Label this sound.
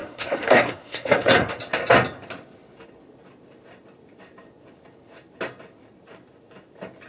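screwdriver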